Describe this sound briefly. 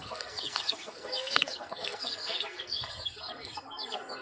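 A flock of young chickens clucking, with a steady stream of high, short peeps.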